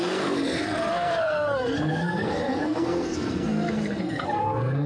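Dodge Challenger Hellcat's supercharged V8 revving up and down in repeated waves as it does donuts, its rear tyres squealing and skidding on the pavement.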